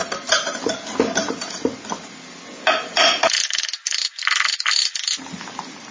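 A knife cutting through a cheese-topped pasta bake in a glass baking dish, tapping and scraping against the glass. A run of short clicks comes first, then a few louder scraping strokes about two and a half to four and a half seconds in.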